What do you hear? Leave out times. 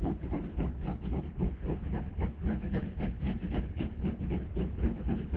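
Steam locomotive working under power on the main line, its exhaust beating in a fast, even rhythm.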